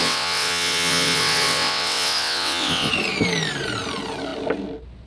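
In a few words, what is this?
angle grinder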